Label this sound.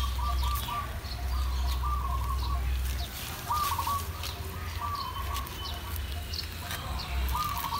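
bird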